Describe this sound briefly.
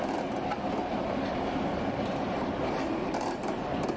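Victorian Railways T-class diesel-electric locomotive T334 running steadily as it moves past at close range, its wheels running on the rails.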